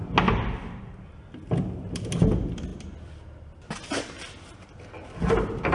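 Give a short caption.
A string of irregular metal clanks, knocks and rattles as a truck's rear leaf-spring pack is worked loose and handled on a chain hoist, with a few louder bangs.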